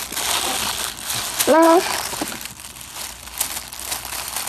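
Tissue paper rustling and crinkling as a toddler's hands pull at it. A little under two seconds in comes one short rising vocal sound from the child.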